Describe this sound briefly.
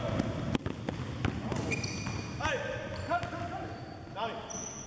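A basketball being dribbled during a game on a hard indoor gym floor: a run of irregular bounces that echo in the large hall.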